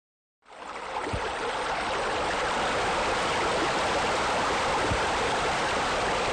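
Loud, steady rush of splashing water from a spillway pouring into a spa, starting suddenly about half a second in.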